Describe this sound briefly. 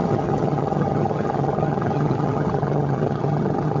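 Auster light aircraft's piston engine and propeller running at low power while the plane taxis slowly on grass, heard from inside the cockpit as a steady drone.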